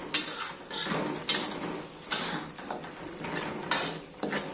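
Stirring in a cooking pot: a utensil scraping through the spice paste and knocking against the pot, with several sharp clanks.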